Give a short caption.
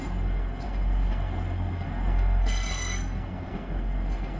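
Class 180 Adelante diesel multiple unit departing, its underfloor diesel engines giving a steady low rumble as it passes. The wheels squeal several times in short high bursts as they run through the curves and points.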